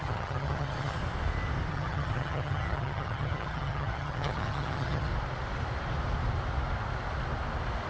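Steady low rumble of a distant business jet on final approach, with no distinct whine or change in pitch.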